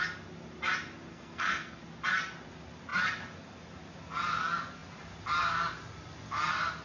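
White domestic goose honking over and over, about once a second. The first calls are short and clipped, and from about halfway through they become longer and drawn out.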